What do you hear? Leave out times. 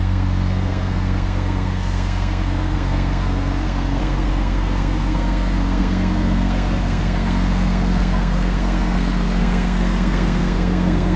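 Steady low engine hum from a parked delivery lorry left running, over general street noise.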